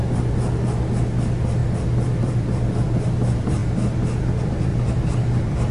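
Castle Art soft-core colored pencil shading back and forth on bristol vellum paper, faint quick scratchy strokes at about four a second.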